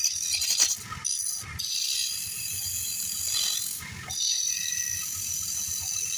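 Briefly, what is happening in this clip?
Turning gouge cutting a wooden bowl blank spinning on a lathe: a rough, rattling scrape of the tool biting into the wood and throwing off shavings.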